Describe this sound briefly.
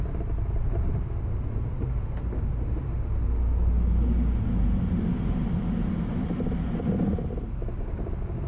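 City bus heard from inside near the front while driving: steady engine and drivetrain rumble with road noise, the engine note coming up at times as it pulls. A sharp knock.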